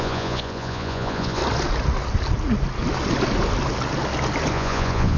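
Steady rushing noise of sea waves washing on the shore, with wind buffeting the microphone.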